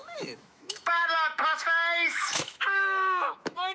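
A man's raised voice, shouting and wailing without clear words, with two short sharp clicks, one about a second in and one near the end.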